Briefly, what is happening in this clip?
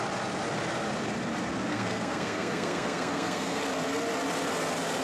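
A field of IMCA Modified dirt-track race cars racing as a pack, their V8 engines blending into a loud, continuous drone whose pitch rises and falls as cars pass.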